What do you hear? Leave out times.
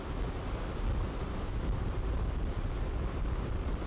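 Fishing boat under way at speed: a steady engine and water rush with heavy wind rumble on the microphone.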